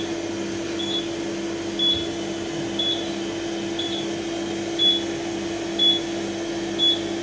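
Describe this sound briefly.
Steady hum of a CO2 laser cutter's fans and pumps running.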